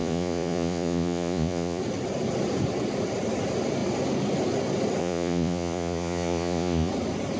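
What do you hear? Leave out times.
Aircraft engine drone heard from inside the cabin: a steady, loud rushing noise with a low, even hum underneath.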